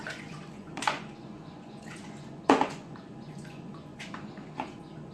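Water splashing and sloshing in a plastic basin as a small child dips and lifts a plastic scoop: about six short splashes, the loudest about two and a half seconds in.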